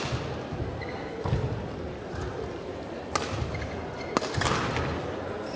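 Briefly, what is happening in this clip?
Badminton rally.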